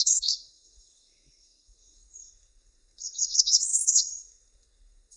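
American redstart singing: two short phrases of quick, high, repeated notes, each ending in a falling note, one at the start and one about two and a half seconds in.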